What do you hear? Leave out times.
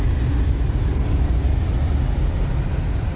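Intermodal freight train climbing a mountain grade: a loud, steady deep rumble, with a faint steady tone over it.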